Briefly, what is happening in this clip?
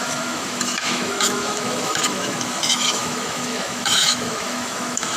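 Metal fork and spoon clinking and scraping on a plate several times.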